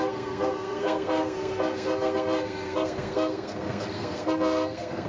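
Truck horns honking in a run of short, repeated blasts, several pitches sounding together at once.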